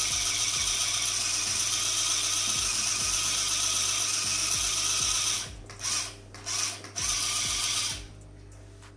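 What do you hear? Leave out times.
Small electric motor of a toy RC fire engine's water-spray pump module running, pumping water out through the spray tube.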